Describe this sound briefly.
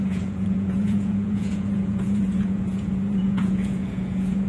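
Argo Bromo Anggrek passenger train running, heard from inside a carriage: a steady low hum over rumbling noise. A few sharp knocks sound through it.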